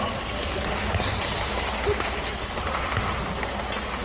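A few sharp knocks and thuds about a second apart, echoing in a large gymnasium, over a steady murmur of background chatter: the sounds of badminton play on a hardwood court.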